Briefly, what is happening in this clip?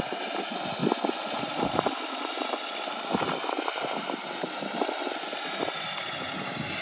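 Electric motors of a LEGO Technic 42129 Mercedes-Benz Zetros straining on a steep 40-degree ramp.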